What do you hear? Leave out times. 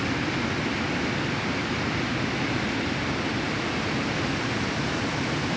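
Mountain river rapids: white water rushing over and around boulders, a loud, steady, even rush of water.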